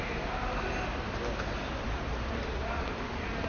St Martin Ln, Londres, Royaume-Uni - St Martin Ln
Ambiance in the street, Zoom H6